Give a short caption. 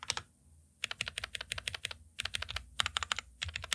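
Typing on a Glorious GMMK Pro mechanical keyboard: runs of rapid key clacks in bursts with short pauses between them.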